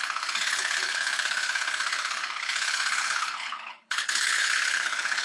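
Candle-powered pop-pop (putt-putt) toy boat running, its heated boiler diaphragm giving a loud, fast, steady buzzing rattle, a humming sound. It cuts out for a moment about four seconds in, then starts again.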